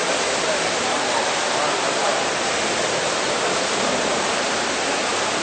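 Steady noise of a swimming race in an indoor pool: continuous splashing from several swimmers doing front crawl, mixed with a background hum of voices.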